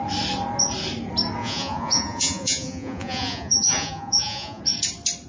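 Female brown-chested jungle flycatcher calling: a loose series of short high whistled notes about once a second, mixed with sharp clicking notes, some in quick pairs. These are the calls of a female in breeding condition calling for a male.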